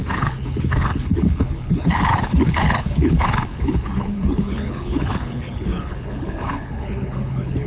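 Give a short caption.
Holsteiner horse cantering on grass turf.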